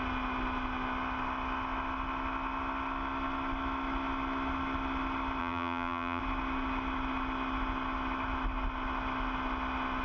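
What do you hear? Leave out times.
A 2013 Yamaha R6's inline-four engine running steadily at cruising speed, recorded from the bike itself.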